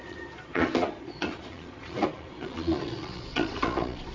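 Wooden spatula knocking and scraping against an aluminium pot while stirring chopped vegetables: a handful of irregular knocks, the loudest about three-quarters of a second in.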